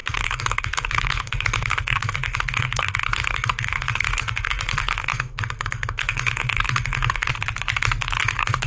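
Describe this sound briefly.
Typing on a Mr. Suit tenkeyless custom mechanical keyboard: lubed and filmed Alpaca linear switches in a POM plate, gasket-mounted, with PE and plate foam.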